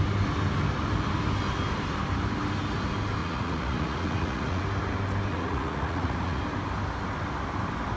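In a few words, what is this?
freight train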